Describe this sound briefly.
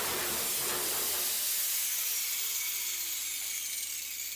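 Angle grinder with a cut-off disc cutting through corrugated sheet steel.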